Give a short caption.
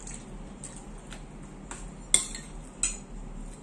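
Spoons and forks clinking and scraping against a metal bowl and plates while eating: a handful of sharp clinks spread out.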